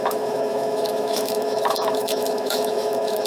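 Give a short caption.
Plastic spring clamps clicking and knocking against a wooden mouse shell as they are opened and fitted on: a scattering of sharp clicks over a faint steady hum.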